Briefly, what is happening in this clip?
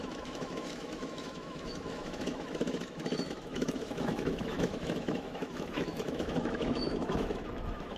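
Off-road riding on an Arctic Leopard electric bike: wind buffets the microphone while the tyres and frame rattle and clatter over rough ground.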